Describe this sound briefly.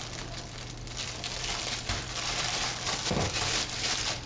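Clear plastic bag of rice crinkling and rustling as it is handled. A few dull knocks break in.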